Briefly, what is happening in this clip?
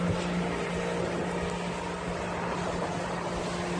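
Outboard motor of a fishing boat running at speed, with a steady hum over a heavy rush of wind and water noise.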